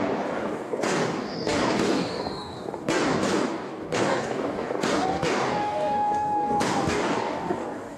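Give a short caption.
A 61-shot firework battery (25–30 mm cake) firing in sequence.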